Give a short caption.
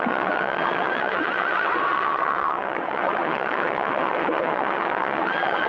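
Horses whinnying, two long wavering whinnies.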